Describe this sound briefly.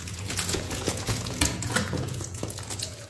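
Thin clear plastic bag crinkling and rustling as hands work boxed computer mice out of it.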